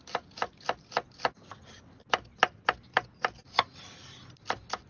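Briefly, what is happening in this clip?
A chef's knife chopping on a wooden butcher-block board, dicing pickles and red onion.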